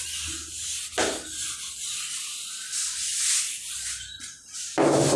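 Whiteboard duster rubbing across the board as the writing is wiped off, with a sharp knock about a second in. A louder thump comes near the end.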